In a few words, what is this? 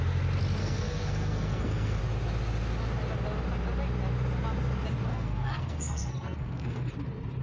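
vehicle interior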